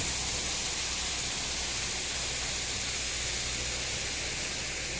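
A steady low hum under a constant even hiss, with no change throughout.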